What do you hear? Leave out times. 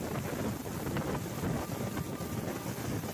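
Blambangan Ekspres passenger train running at speed: a steady rumble of wheels on the track and air rushing past the microphone.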